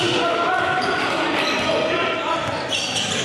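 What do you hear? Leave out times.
Live game sound of basketball in a large gym: a ball bouncing on the hardwood court, with indistinct shouting and talk from players and bench.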